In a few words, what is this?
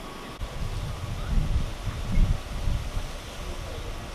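street ambience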